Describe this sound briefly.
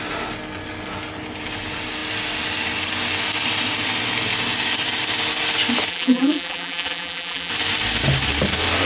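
Hands stirring and pressing tapioca starch and grated coalho cheese in a non-stick frying pan, with a few sharp knocks against the pan.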